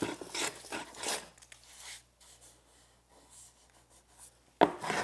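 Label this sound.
hand plane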